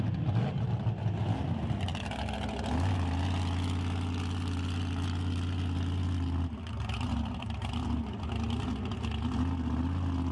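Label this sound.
truck engine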